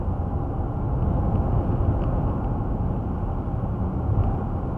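Steady tyre and road noise with engine hum inside a car's cabin cruising at about 60 mph on a highway, with a few faint ticks.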